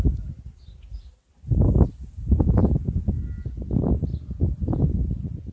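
Gusty wind buffeting the microphone: an uneven low rumble that drops out briefly about a second in, then returns. Faint bird chirps can be heard behind it.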